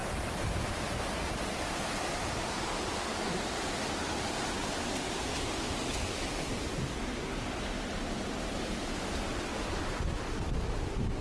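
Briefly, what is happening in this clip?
Steady rain falling on wet pavement, with water running along the gutter.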